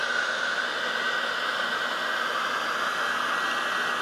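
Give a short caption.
Handheld heat gun running steadily, a constant blowing hiss with a faint high whine, as it blows hot air over a board to drive an iron nitrate stain's colour-changing reaction.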